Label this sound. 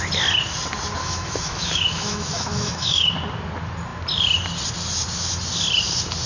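bird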